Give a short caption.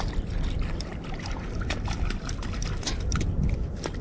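A hooked trout splashing and flopping in the shallows at the water's edge as it is landed, with scattered sharp clicks over a steady low rumble.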